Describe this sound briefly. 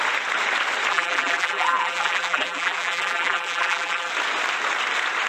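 Crowd applauding.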